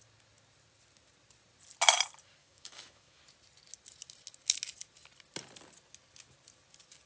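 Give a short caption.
Walnuts being shelled by hand: scattered sharp cracks and clicks of shell breaking.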